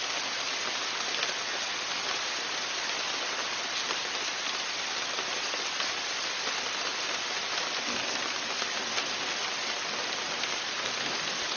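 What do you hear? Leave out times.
Steady rain falling, a dense even hiss that holds unchanged throughout.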